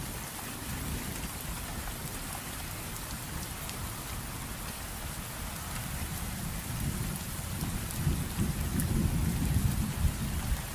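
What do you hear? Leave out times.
Steady rain falling.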